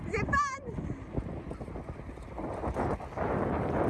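Wind buffeting the microphone and bicycle tyres rolling on a tarmac path during a ride, a steady noise that grows louder about two and a half seconds in. A brief high, wavering voice sounds just after the start.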